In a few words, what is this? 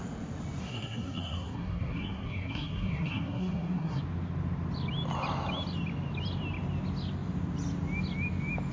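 bird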